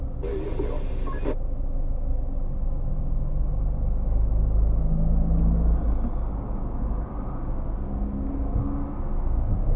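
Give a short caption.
Low, steady rumble inside a car's cabin while it idles in stopped traffic.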